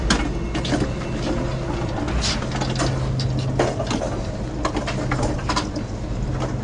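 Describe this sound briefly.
Magliner hand truck loaded with bottled drinks being pushed across a store floor: a steady low rumble from the rolling wheels.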